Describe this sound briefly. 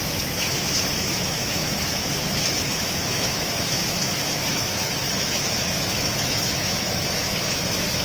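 Steady rain falling on a flat concrete rooftop, a constant even hiss with no breaks.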